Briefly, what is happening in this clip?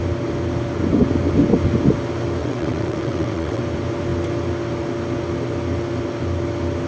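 Steady mechanical hum of rooftop air-conditioning outdoor units running, with two constant tones.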